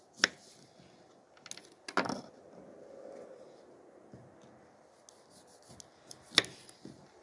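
Knife cutting lemons on a wooden cutting board: a few sharp knocks of the blade striking the board. The loudest come about half a second in, a fuller thud midway, and another about six and a half seconds in.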